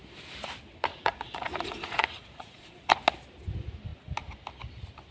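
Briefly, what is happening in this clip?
Sharp clicks and small scrapes of hard plastic being handled and a screwdriver tip working the battery-cover screw on the underside of a plastic toy RC stunt car.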